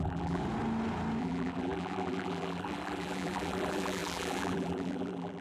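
Drag race cars launching at full throttle and pulling away down the strip, engine pitch climbing and stepping through gear changes. The loudest point comes as a car passes close by about four seconds in, and the sound fades off after that.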